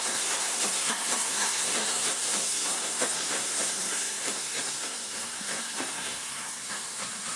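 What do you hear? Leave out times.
BR Standard Class 9F two-cylinder 2-10-0 steam locomotive No 92212 passing at close range with a passenger train.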